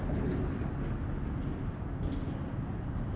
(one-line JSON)
{"title": "Am Stadtpark, Schkeuditz, Deutschland - rathaussplatz schkeuditz", "date": "2018-02-12 17:42:00", "description": "Menschen, Autos, Straßenbahnendhaltestelle, etc. Aufgenommen am 12.2.2018 am späten Nachmittag. Aufnahme bei einem Soundwalk im Rahmen eines Workshops zu Klangökologie. Mit Beeke, Greta und Selma. ZoomH4n + RødeNT5", "latitude": "51.40", "longitude": "12.22", "altitude": "110", "timezone": "Europe/Berlin"}